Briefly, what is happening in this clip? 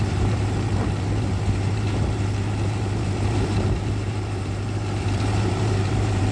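Diesel tractor engine running steadily while driving, heard from the driver's seat close to its upright exhaust.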